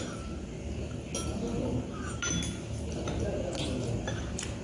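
Cutlery and chopsticks clinking against ceramic bowls and plates while eating: about five short sharp clinks, the loudest about halfway through.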